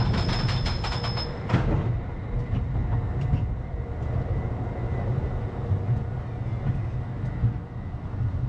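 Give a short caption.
Wooden roller coaster train climbing its chain lift hill, a steady low drone from the lift.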